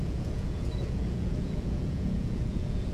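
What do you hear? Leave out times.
Steady low rumble of road traffic, motorbikes and cars.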